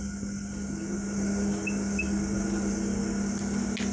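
Steady electrical hum with a constant low tone and a high hiss, and a couple of faint clicks near the end.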